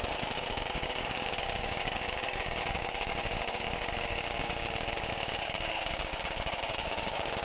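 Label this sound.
motorcycle engine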